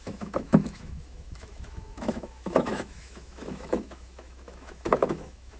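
Apples being set by hand into a cardboard box, knocking against the apples already packed and the box: several knocks at uneven intervals.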